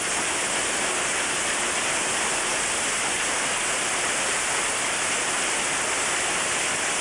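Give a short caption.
Heavy hailstorm with rain: a steady, dense hiss of hail and rain falling, unbroken throughout.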